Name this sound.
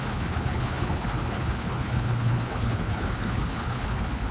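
traffic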